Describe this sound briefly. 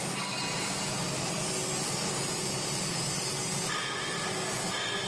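Metal lathe running while a tool bit faces a metal ring held in the chuck: a steady machining noise.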